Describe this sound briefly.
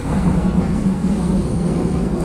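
Passenger train carriage running along the rails, a steady rumble heard from inside the car.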